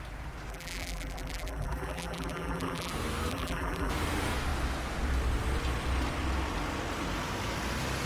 Tongelresestraat, Eindhoven
Queens Night 2010-04-30 00:22, Traffic Lights, traffic
Noord-Brabant, Nederland, European Union